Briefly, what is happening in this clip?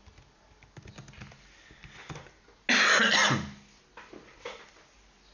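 Computer keyboard typing in scattered short runs of keystrokes.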